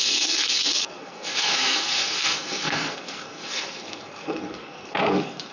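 Garden hose spraying water as a fish fillet is rinsed, shut off suddenly about a second in. After it come scattered handling noises, rustles and a click, with one loud sharp rustle or knock near the end.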